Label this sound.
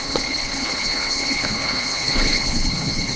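insects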